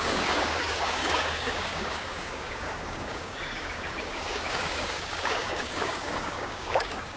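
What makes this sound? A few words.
ocean waves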